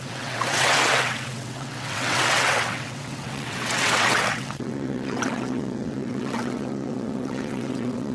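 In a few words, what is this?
lapping waves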